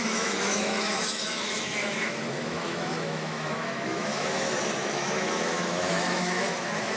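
A TM KZ10 125cc two-stroke shifter kart engine running hard on track, its pitch rising and falling repeatedly as it accelerates through the gears and backs off.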